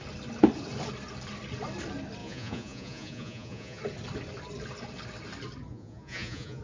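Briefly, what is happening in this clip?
Water from a tap splashing into a stone washbasin as hands are washed in it.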